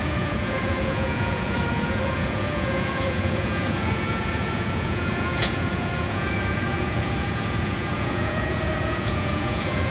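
Automatic car wash machinery running, heard from inside the car: a steady mechanical rushing noise with faint whining tones and a few light ticks.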